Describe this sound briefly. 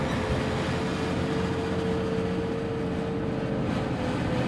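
Volvo EC480D excavator working: its diesel engine and hydraulics run steadily.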